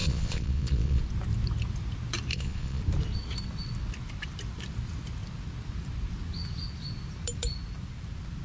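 Metal utensils clinking against camp cookware: a spoon in a stainless steel cup, then a fork against a glass jar and a steel frying pan as meat is worked out of the jar. There are a handful of sharp clinks, the loudest pair near the end, over a steady low rumble, with a few short high bird chirps.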